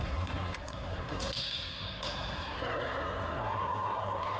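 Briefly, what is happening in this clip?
Footsteps on a wooden gym floor and the knocks and metallic clicks of fire hoses and their couplings being handled, echoing in a large hall.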